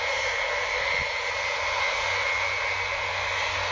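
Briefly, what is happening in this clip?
Boeing 707's four Pratt & Whitney JT3D turbofan engines running at taxi power: a steady jet whine with a high tone.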